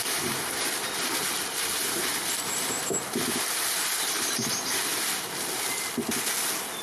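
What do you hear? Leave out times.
Plastic packaging wrap crinkling and rustling as it is pulled out of a cardboard box, with cardboard flaps scraping and a few knocks.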